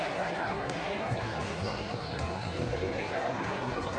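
Basketballs bouncing on a hardwood gym floor during warmup drills, many irregular thumps, over a steady babble of voices.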